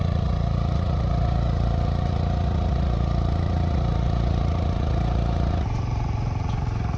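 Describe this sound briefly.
Engine of an 11 hp walk-behind power weeder running steadily under load as its rear rotary tiller churns dry soil.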